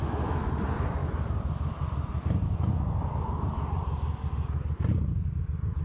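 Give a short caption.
Honda Shadow cruiser's V-twin engine under way.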